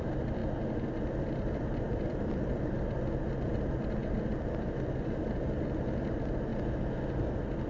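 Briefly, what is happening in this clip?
Car cruising at expressway speed through a road tunnel, heard from inside the cabin: a steady drone of engine and tyre-on-road noise with a constant low hum.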